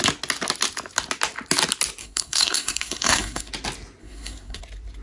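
Wrapper of a 1990-91 Skybox Series 2 basketball card pack crinkling and tearing as it is opened by hand: quick, irregular crackles that thin out about four seconds in.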